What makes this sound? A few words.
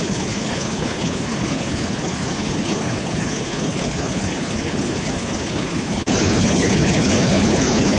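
weir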